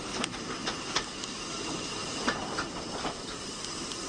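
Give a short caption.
Diesel-hauled passenger train heard from an open carriage window: a steady running rumble from the Class 40's English Electric 16SVT engine working hard ahead, wheels clicking over rail joints, and a hiss of steam from the active carriage steam heating.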